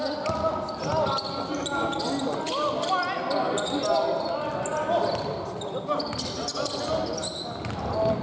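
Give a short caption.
A basketball bouncing on a wooden court, with indistinct voices of players and onlookers, in a large echoing sports hall.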